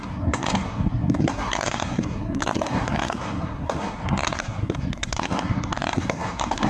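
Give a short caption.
Brothers Pyrotechnics Crazy Mini, a 100-shot firework cake, firing continuously.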